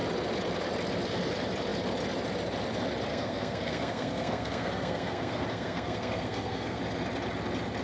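Tractor-drawn elevator potato digger at work: a loud, steady rattling clatter from its shaking rod-chain conveyor sifting soil, with the tractor engine running underneath.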